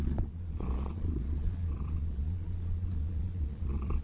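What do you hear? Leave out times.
Domestic cat purring steadily close up while suckling on a knit cardigan.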